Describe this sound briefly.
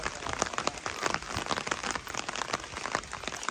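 Light drizzle, its drops striking close to the microphone in a dense, steady crackle.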